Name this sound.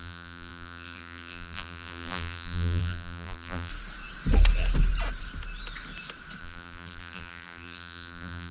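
wind noise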